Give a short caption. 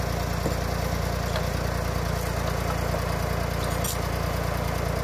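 Farm tractor engine idling steadily.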